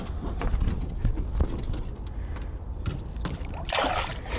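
Water sloshing and light knocks as a smallmouth bass is held by the lip at the surface beside the boat and let go, with a louder splash about four seconds in as the fish kicks away.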